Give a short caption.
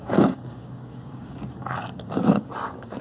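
Hand scrubbing in a plastic basin of soapy water.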